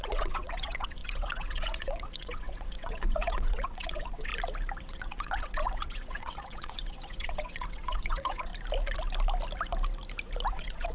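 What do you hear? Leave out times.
Water trickling and bubbling continuously, with a low steady hum underneath.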